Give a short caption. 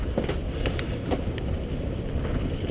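Mountain bike riding over a bumpy forest dirt trail: a steady rumble of tyres and rushing air, broken by sharp knocks and rattles from the bike over roots and bumps.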